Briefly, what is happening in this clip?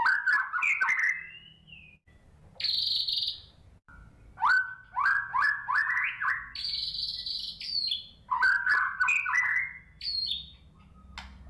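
White-rumped shama (murai batu) singing in a cage.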